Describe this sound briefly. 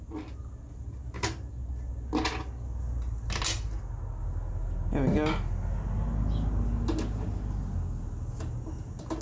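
Screws being turned into a subwoofer cabinet panel with a hand screwdriver: scattered clicks and taps from the screwdriver and screws.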